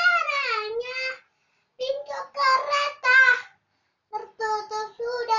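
A young girl singing unaccompanied, in three short phrases with brief pauses between them.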